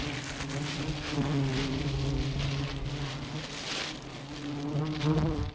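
Plastic bag rustling and crinkling in gloved hands as honeycomb is packed into it, over a steady low droning hum.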